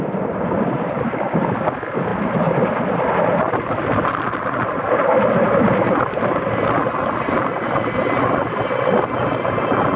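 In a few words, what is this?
helicopter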